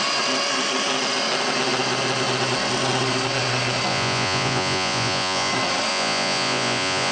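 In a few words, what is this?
chainsaw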